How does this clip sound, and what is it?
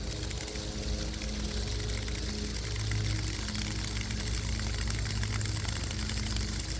Sound effects > Objects / House appliances
WATRSpray-Samsung Galaxy Smartphone, MCU Water Hose, Soaker Mode Nicholas Judy TDC
A water hose spraying in soaker mode.